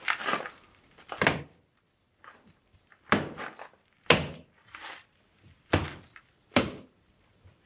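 Toyota Highlander rear door trim panel being pressed home by hand, its plastic retaining clips snapping into the door with about five sharp thunks spread over several seconds.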